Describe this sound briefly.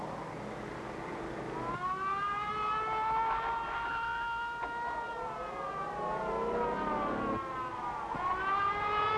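Police car siren wailing, its pitch rising and falling over and over, with the noise of a moving car beneath it.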